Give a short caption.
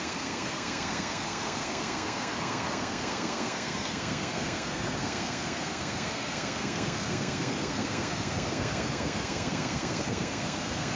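The Falls of Dochart in flood: the River Dochart's rapids pouring over rocks in a steady, loud rush of white water.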